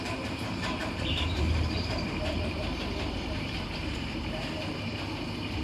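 Steady low rumble over background noise, swelling a little about one and a half seconds in, with faint voices underneath.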